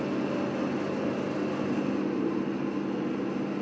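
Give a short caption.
Steady mechanical hum with a constant low tone, unchanging throughout.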